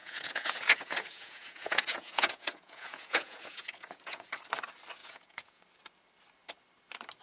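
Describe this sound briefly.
A clear plastic blister pack and its cardboard backing being handled and pulled apart.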